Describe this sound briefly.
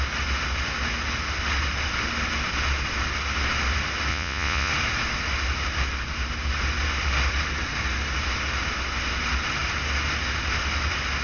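Steady road and wind noise of a vehicle cruising at highway speed: a deep, constant rumble under an even hiss.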